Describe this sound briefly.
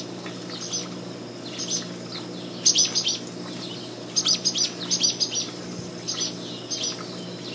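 Birds chirping.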